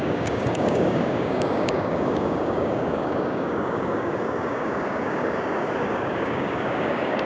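Ocean surf: waves breaking and washing up the beach in a steady rush, with a few faint clicks in the first couple of seconds.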